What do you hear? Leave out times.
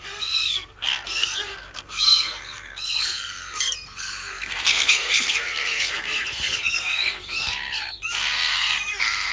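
A flock of gulls calling, many short harsh squawks overlapping almost without pause.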